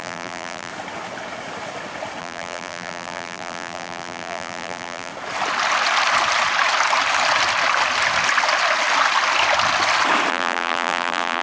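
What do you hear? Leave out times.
Small stream running over stones.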